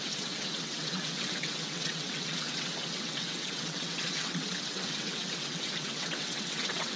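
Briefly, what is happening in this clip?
Steady splashing of water spilling from a raised spa over its edge into a swimming pool, with a few faint clicks.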